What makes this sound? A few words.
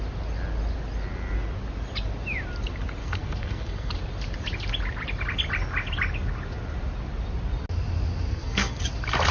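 fish splash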